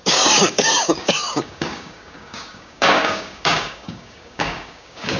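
A person coughing, three coughs in quick succession, followed a second or so later by several sharp knocks.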